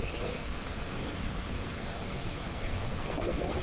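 A small bass hits the pond water with one short splash a little over three seconds in, as it goes back in beside the boat. A faint, steady high-pitched whine runs underneath.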